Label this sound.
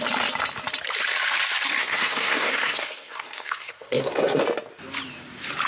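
water splashing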